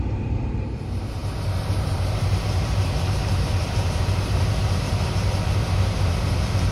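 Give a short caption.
Steady engine noise heard from inside a vehicle.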